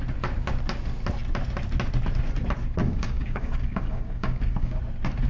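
Chalk writing on a blackboard: a string of irregular sharp taps and short scrapes, a few a second, over a steady low room hum.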